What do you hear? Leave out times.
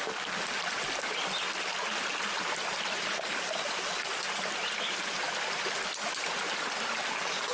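Steady rush of a shallow rocky stream, with scattered sharp snaps and crackles throughout from dry twigs being broken and a small wood fire burning.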